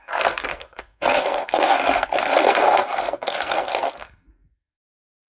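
Loose costume-jewelry earrings rattling and clinking as a hand rummages through a small container of single earrings; it stops about four and a half seconds in.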